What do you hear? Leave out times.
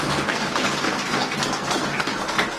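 Audience applauding.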